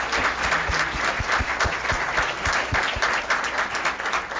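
A room full of people applauding, dense and loud.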